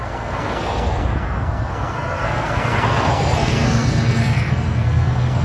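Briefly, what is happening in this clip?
Road traffic on a snow-covered street: tyres hissing through snow and slush with engines running.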